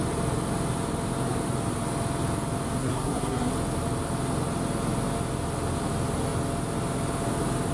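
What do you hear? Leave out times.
Grob G115E Tutor's four-cylinder Lycoming piston engine and propeller droning steadily in the cockpit.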